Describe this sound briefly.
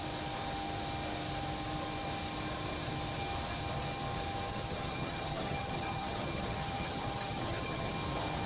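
Soybean extrusion and screw oil-press line running steadily, with motor and screw machinery whining over a constant mechanical hiss.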